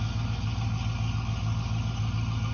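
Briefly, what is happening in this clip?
Chevrolet pickup truck's engine idling steadily, a loud, even low rumble with no revving.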